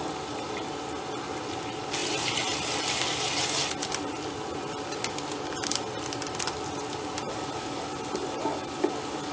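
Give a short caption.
Garlic, oil and a dark sauce sizzling and bubbling in a nonstick frying pan.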